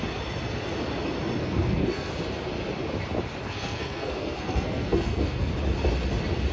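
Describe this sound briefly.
Freight cars of a CSX mixed freight train rolling past on a curve, a steady rumble of steel wheels on rail.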